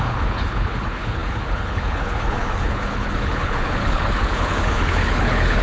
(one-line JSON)
{"title": "essen, emscherstraße, unter autobahnbrücke - Essen, Emscher street under highway bridge", "date": "2014-04-09 08:00:00", "description": "A second recording at the same spot - some years later\nEine zweite Aufnahme am selben Ort, einige Jahre später\nProjekt - Stadtklang//: Hörorte - topographic field recordings and social ambiences", "latitude": "51.51", "longitude": "7.03", "altitude": "43", "timezone": "Europe/Berlin"}